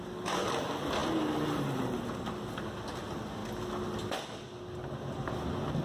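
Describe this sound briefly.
Suitcase wheels rolling over a hard floor, with a steady hum from an escalator running.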